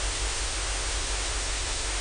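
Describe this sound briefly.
Loud, steady static-like hiss with a low hum beneath it; no distinct puppy sounds stand out.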